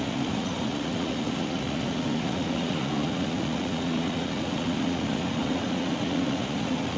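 JCB 3DX backhoe loader's diesel engine running at a steady drone while the backhoe arm digs and lifts soil.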